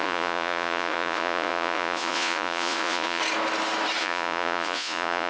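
Bakery machinery running steadily, a constant hum over a rushing noise, with a brief break about five seconds in.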